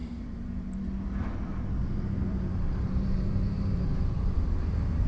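Low steady rumble with a faint hum that stops about three and a half seconds in, and a single sharp click near the end.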